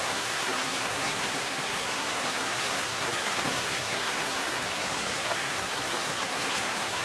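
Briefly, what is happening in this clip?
Shallow river running fast over rocks and small rapids: a steady rush of water.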